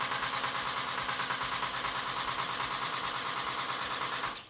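Double Bell 74U gel blaster firing on full auto, its electric gearbox cycling in a rapid, even stream of shots. The stream stops briefly about four and a half seconds in and starts again just before the end.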